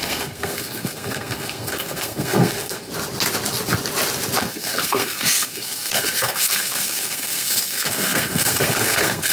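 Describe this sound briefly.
Bubble-wrap packaging crinkling and tearing as it is pulled off a long parcel, in irregular crackles.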